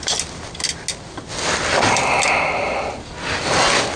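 Light metallic clicks and scraping of hand tools on a semi truck's drive axle as an old axle breather vent is worked loose, with a short squeak about two seconds in and a sharp click near the end.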